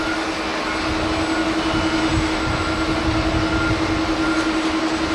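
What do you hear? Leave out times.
Boeing 787-9 airliner's jet engines running steadily on the runway, a continuous noise with an unchanging hum, while gusty wind rumbles on the microphone.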